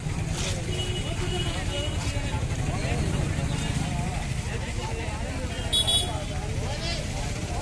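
A vehicle engine running close by, a steady low rumble, under faint voices of people talking in the street. About six seconds in, a short high horn toot.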